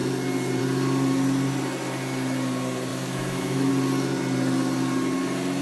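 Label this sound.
vacuum cleaner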